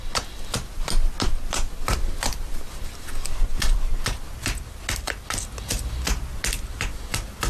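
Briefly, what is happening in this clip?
A large knife cutting and splitting thin sticks of dry wood into kindling.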